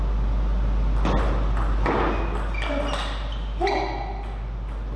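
Table tennis ball clicking sharply off bats and table in a short rally: a quick run of hits starting about a second in, the loudest about three and a half seconds in, then the rally ends.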